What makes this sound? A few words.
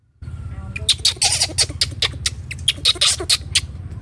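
monkey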